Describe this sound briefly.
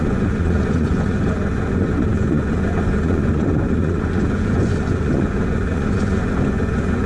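A sailboat's engine running steadily, a constant even hum as the boat motors slowly, with a little wind noise on the microphone.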